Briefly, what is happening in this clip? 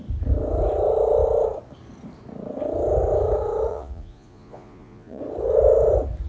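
Domestic cat purring loudly while its chest and chin are rubbed, the purr swelling in four long breaths with short pauses between.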